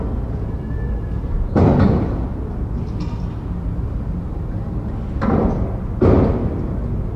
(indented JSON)
{
  "title": "berlin, wildmeisterdamm: gropiushaus, innenhof - the city, the country & me: inner yard of gropiushaus",
  "date": "2011-08-03 17:40:00",
  "description": "voices from the flats, busy workers, a man talking with his dog\nthe city, the country & me: august 3, 2011",
  "latitude": "52.43",
  "longitude": "13.47",
  "altitude": "48",
  "timezone": "Europe/Berlin"
}